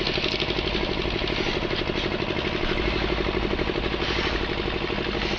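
A small engine idling steadily, with a fast, even beat.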